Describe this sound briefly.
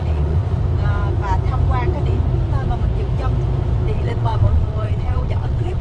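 A woman talking over the steady low rumble of tyre and road noise inside an electric car's cabin at motorway speed, with no engine note under it.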